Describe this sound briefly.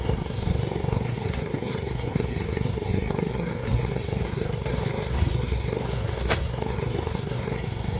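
Steady outdoor ambience: an unbroken high-pitched insect drone over a low steady hum.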